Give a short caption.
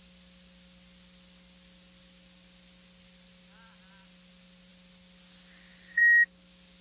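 Steady low electrical hum and hiss of a blank video signal.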